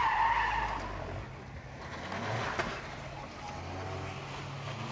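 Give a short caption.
Rally car engine revving hard and dropping off again and again as the car accelerates and brakes through a tight tarmac course. The tyres squeal in the turns several times.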